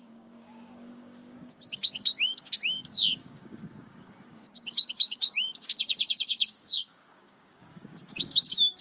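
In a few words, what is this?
goldfinch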